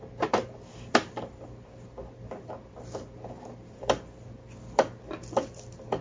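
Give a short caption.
Light clicks and taps of a screwdriver and hands on the plastic housing of a Lion home sewing machine as its cover is screwed back on: about nine sharp ticks at irregular intervals.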